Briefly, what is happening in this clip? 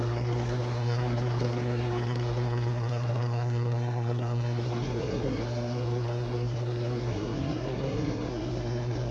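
Turboprop airliner's engines and propellers heard from inside the cabin during the takeoff run: a loud, steady drone with a strong low hum.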